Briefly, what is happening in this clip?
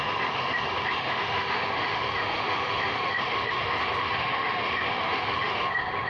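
ALCo 244 diesel prime-mover sound from a QSI Titan-A sound decoder, played through the HO model locomotive's small built-in speakers. It runs steadily, with a light, regular ticking.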